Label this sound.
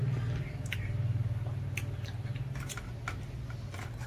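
rooster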